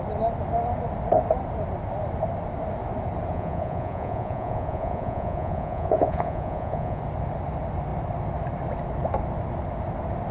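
Two sharp knocks on a plastic sit-on-top fishing kayak, about five seconds apart, with a faint click later, over a steady background hiss.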